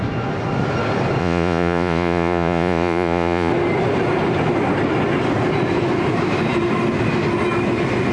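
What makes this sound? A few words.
freight train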